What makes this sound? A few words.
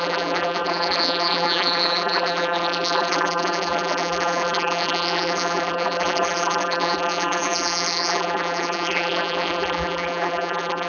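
swallow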